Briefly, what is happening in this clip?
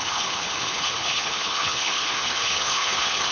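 Sawmill band saw cutting lengthwise through a pine cant: a loud, steady, high-pitched sawing noise with machinery running under it. Its highest hiss drops away and comes back several times.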